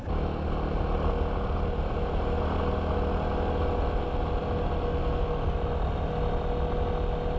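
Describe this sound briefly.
Motorcycle engine running while riding, with a steady pitched hum and road and wind noise.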